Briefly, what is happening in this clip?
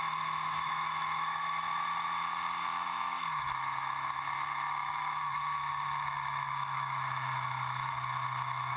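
Ducati Sport 1000's air-cooled 992 cc L-twin engine running under way. The engine note dips briefly and climbs again several times as the revs change.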